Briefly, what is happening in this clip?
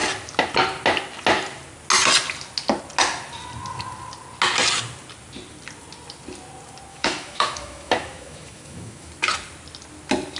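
Metal spoon clinking and scraping against a stainless steel bowl while stirring chicken in a thick yogurt marinade.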